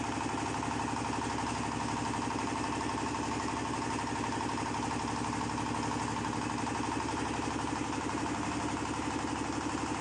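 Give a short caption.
Mustard oil expeller machine running steadily: a continuous machine drone with a fast, even pulse, the motor and screw press working at a constant pace.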